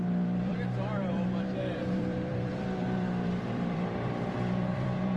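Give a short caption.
Outboard motor on a small aluminium tinny running steadily under way, a loud even drone.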